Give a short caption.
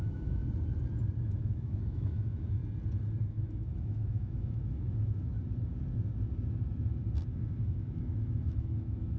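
Boeing 737 cabin noise while taxiing.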